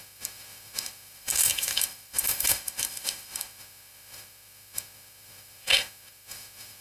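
Soaked, mushy bar soap being squeezed and kneaded by hand in a plastic tub: soft, irregular squishing crackles, with a cluster about one and a half to two and a half seconds in and the sharpest crackle about five and a half seconds in.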